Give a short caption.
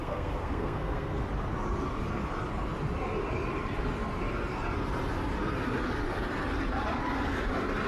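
Town street ambience: a steady mixed hum of distant traffic and passersby.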